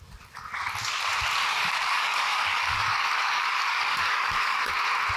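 Audience applauding, beginning about half a second in and building quickly to a steady level.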